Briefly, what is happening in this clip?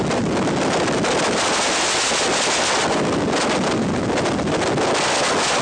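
Loud freefall wind rushing over a helmet-mounted camera's microphone during a skydive.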